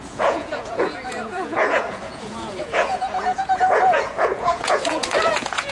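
Jack Russell Terrier barking in sharp yips, about five times, among voices; a quick run of sharp clicks follows near the end.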